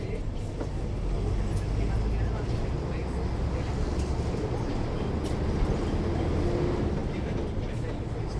While the bus is going downtown the radio is playing the news
Montevideo, Uruguay, 15 March, 10:30